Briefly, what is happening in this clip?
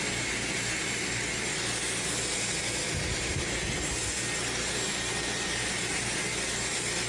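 Dyson Supersonic hair dryer blowing steadily, a constant rushing hiss of air. A few short low thumps break through it.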